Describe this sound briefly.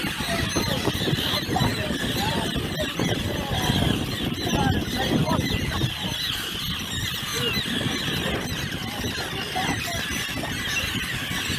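A breeding colony of mostly common terns.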